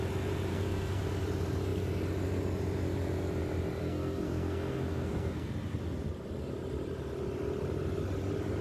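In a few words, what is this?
motor scooter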